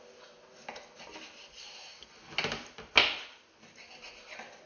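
Kitchen knife slicing through raw sea bass fillets onto a plastic chopping board: soft scraping and light taps of the blade on the board, with a few sharper knocks about three seconds in.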